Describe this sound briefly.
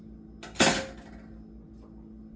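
Handling noises from working on a small plastic pigment bottle with a clogged tip.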